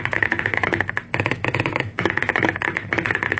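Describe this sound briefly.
Fast, continuous typing on a custom mechanical keyboard with a 'creamy' sound. It has lubed and filmed Gazzew Boba U4T tactile switches on a polycarbonate plate, in a foam-modded KBDFANS aluminium case, with SA-P keycaps. The typing breaks off in a few short pauses.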